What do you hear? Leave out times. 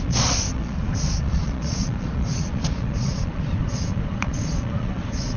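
A three-week-old baby breathing noisily through a stuffed-up nose.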